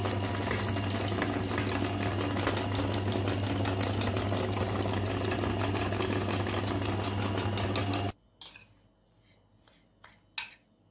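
Electric meat grinder's motor running steadily with a strong low hum as it grinds a hard, crumbly mass through its cutting plate, then switched off abruptly about seven and a half seconds in. A few soft clicks and rustles follow as hands scoop the ground crumbs.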